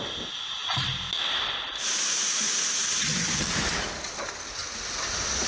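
Car crash test: a loud hissing rush with a cluster of sharp cracks about half a second in, then a steadier, brighter hiss.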